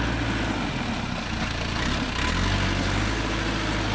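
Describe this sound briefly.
JCB 212S backhoe loader's diesel engine running, its pitch shifting a few times as the engine speed changes.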